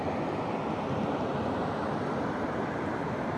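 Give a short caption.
Steady rush of a river's flowing water, an even noise with no pitch.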